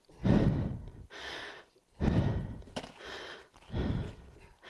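A person panting heavily close to the microphone, out of breath: three breaths, each a loud low puff of air followed by a hissing draw of breath.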